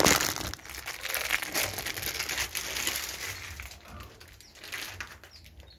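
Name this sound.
rustling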